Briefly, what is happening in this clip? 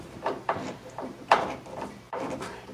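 Hand screwdriver driving a screw through a plastic electrical box into a wooden ceiling joist: irregular creaks and clicks as the screw is turned into the wood, a few of them louder and sharper.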